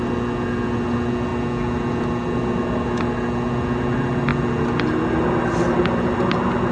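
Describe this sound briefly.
Steady background hum with a low outdoor noise haze, with a few faint, scattered distant taps.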